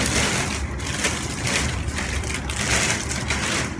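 Clear plastic wrapping crinkling and rustling in uneven bursts as it is handled and pulled off a shelf of a metal-mesh shoe rack.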